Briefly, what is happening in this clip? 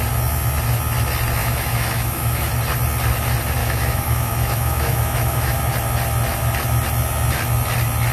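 Handheld electric nail file running steadily with a sanding band bit, as a plastic nail tip is sanded to give it surface texture and blend it into the natural nail.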